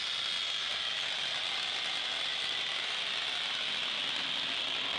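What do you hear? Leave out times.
Homemade turbocharger-based turbojet running on propane/butane: a steady high whine over a loud rushing roar of combustion and exhaust.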